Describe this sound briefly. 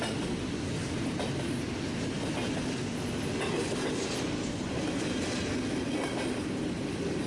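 BNSF freight train rolling past, its wheels clicking in a regular rhythm over the rail joints above a steady low rumble.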